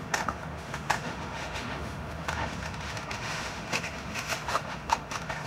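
Scissors cutting a sheet of paper: faint, irregular snips, coming more often in the second half.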